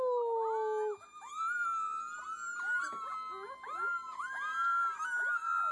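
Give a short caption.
A litter of three-week-old Corgi puppies howling together in chorus. Several high voices overlap and waver in pitch.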